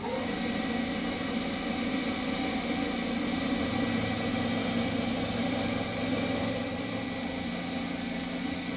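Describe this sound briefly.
Hercus PC200 CNC lathe turning 6061 aluminium with a Noga air mister blowing compressed air onto the cut: a steady hiss of air over the running spindle and cutting.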